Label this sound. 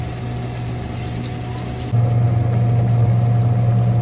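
hum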